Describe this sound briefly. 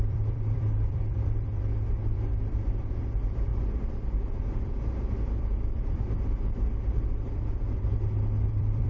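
Toyota AE86's four-cylinder engine pulling hard through two gears.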